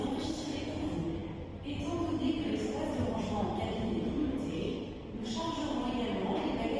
Soundscapes > Indoors
Recorded in Geneva Airport by phone, recording captures the atmosphere of interior soundscape and overhead announcements echo softly against the concourse.
ambient, terminal, sound, public, airport, travel, field, Geneva, indoors, background, announcements, space, noise, recording, airplane